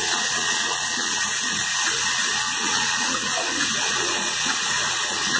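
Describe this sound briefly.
Syringe assembly machine running: vibratory bowl feeders shaking loose plastic syringe parts, together with the rotating transfer wheels, make a steady, even rattling hiss.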